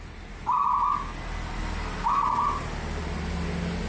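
Local zebra dove (perkutut) cooing: two short coo phrases about a second and a half apart, over a steady low background hum.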